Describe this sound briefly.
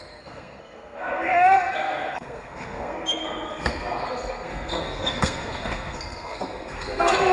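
Basketball game sounds in a large sports hall: a basketball bouncing on the wooden court, with players shouting and calling out, echoing.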